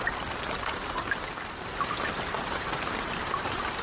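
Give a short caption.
Steady rain falling on lake water: a dense, even patter with many small drops and scattered sharper drips.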